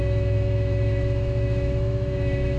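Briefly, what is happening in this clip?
Skid steer loader's diesel engine running steadily at a constant speed, heard from inside the cab: a deep rumble with a steady whine on top.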